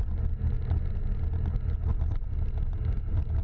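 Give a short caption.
Quad bike (ATV) engine running steadily while being ridden, a continuous low drone with no break.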